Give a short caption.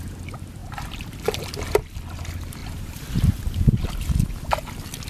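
Bare feet and hands sloshing and squelching in shallow muddy water, with short irregular splashes and trickles as someone wades and gropes through the mud by hand.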